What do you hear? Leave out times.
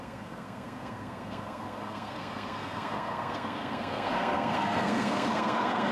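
Highway traffic: cars passing by.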